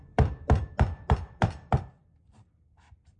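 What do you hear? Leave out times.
Kitchen knife chopping a raw carrot on a wooden cutting board.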